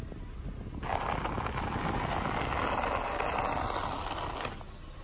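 A car tyre rolls over a heap of dry ring-shaped fruit cereal and crushes it with a dense, crackling crunch. The crunch starts about a second in and stops sharply near the end, over the low rumble of the car.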